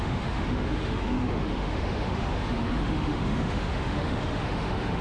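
Loud, steady roar of Niagara Falls close up: water pounding onto the boulders at its base and churning spray, an unbroken low rushing noise.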